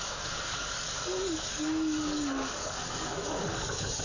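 Kitchen sink faucet running, a steady hiss of water pouring into the sink.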